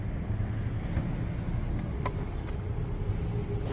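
Steady low rumble of road traffic, with a few light clicks and a steady hum that comes in about halfway through.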